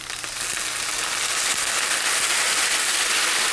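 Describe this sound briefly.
Chicken broth poured into a hot skillet of sautéed onions and red lentils, sizzling as it hits the pan.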